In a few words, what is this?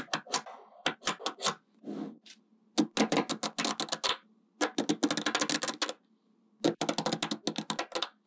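magnetic balls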